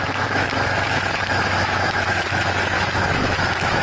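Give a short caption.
Motorcycle engine running steadily at freeway cruising speed.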